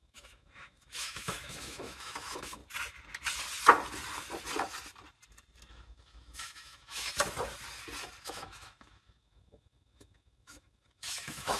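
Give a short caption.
Paper pages of a hardcover book being turned by hand: dry rustling and sliding in three bursts.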